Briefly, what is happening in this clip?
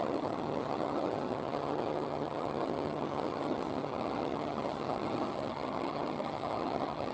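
Container freight train hauled by an EH500 electric locomotive passing through without stopping, its wheels running over the rails in a steady rush.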